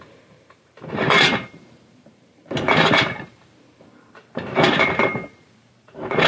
Table, plates, and cup and carafe shaking. Could be used for being knocked into or someone grabbing the table.